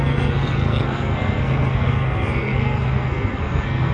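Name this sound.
crossing bell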